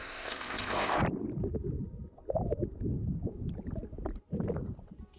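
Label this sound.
water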